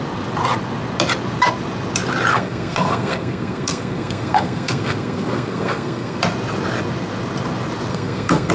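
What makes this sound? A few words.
frying pan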